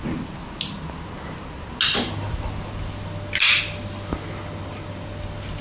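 Rick Hinderer Firetac folding knife clicking as its blade is snapped shut and flipped open again: three sharp clicks, the last and loudest about three seconds in.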